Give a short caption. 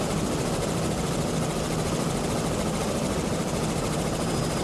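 Helicopter cabin noise from a low-level aerial survey flight: a steady, unchanging drone of rotor and engine with two low hum tones.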